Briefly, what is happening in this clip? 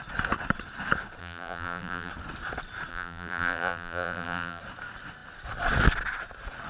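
Wind buffeting the microphone and choppy water against a boat's hull.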